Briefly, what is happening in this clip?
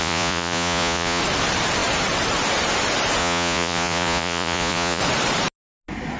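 Wind rushing over the microphone of a camera on a motorcycle moving at highway speed: a loud, steady, even roar.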